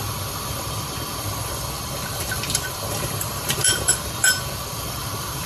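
A metal spoon scraping beetroot out of a ceramic bowl, with three sharp ringing clinks of spoon on bowl about three and a half to four seconds in. Under it, a steady low hiss from the pot of soup simmering.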